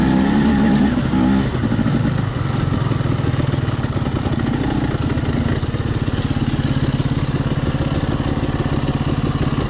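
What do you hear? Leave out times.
Husqvarna enduro dirt bike's engine, heard from on the bike.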